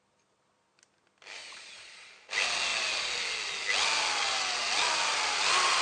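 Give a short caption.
Corded electric hand drill running at full speed into a small terracotta piece, with its pitch repeatedly falling and jumping back up. A few light handling clicks come first.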